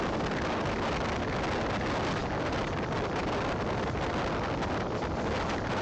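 Loud, steady running noise of a First Great Western sleeper train in motion, with wind rushing over the microphone.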